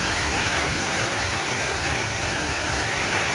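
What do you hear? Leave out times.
Heavy rain falling steadily, a loud even hiss with no breaks.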